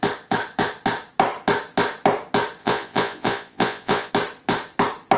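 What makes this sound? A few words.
hammer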